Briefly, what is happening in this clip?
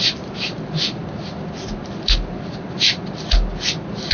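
Fingers pressing and pinching shortcrust tart dough into the fluted edge of a metal tart tin: faint, irregular soft crackles and taps, about a dozen, a few of them with a dull low knock.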